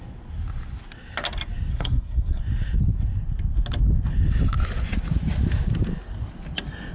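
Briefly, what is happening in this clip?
Cordless drill boring through a steel hinge strap's bolt hole into a wooden door cross member.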